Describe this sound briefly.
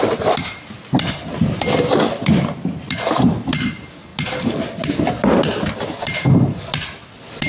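A metal hand tool repeatedly striking rock in an uneven rhythm, each blow a sharp knock with a metallic ringing clink, as stone is cut by hand.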